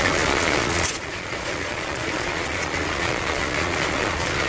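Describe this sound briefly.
Cleaver chopping lemongrass stalks on a wooden cutting board.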